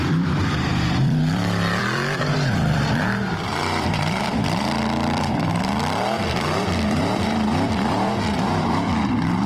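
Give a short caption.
Mega truck engines revving hard again and again, the pitch climbing and dropping with the throttle as the trucks race a dirt track.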